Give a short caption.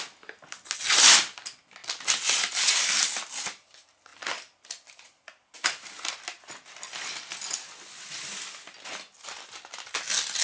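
A paper LEGO parts bag being crinkled and torn open in irregular bursts of rustling.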